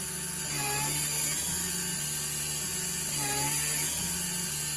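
Taig CNC mill's spindle, running at about 9,000 RPM, with a 3/16-inch end mill cutting aluminum: a steady whine of motor and cut. Twice the pitch sags briefly as the motor strains under load, then recovers.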